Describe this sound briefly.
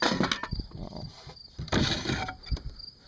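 Insects chirping steadily in the background, with several sharp knocks and thumps from someone moving about on the boat's deck and handling its fittings.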